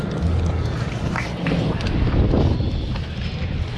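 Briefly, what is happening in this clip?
Wind buffeting the microphone, a heavy low rumble that rises and falls, with faint voices now and then.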